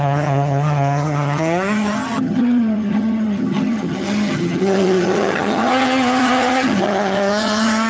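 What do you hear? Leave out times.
Rally cars passing one after another at speed on a tarmac stage, their engines revving hard, pitch climbing and dropping repeatedly as they accelerate, lift off and change gear.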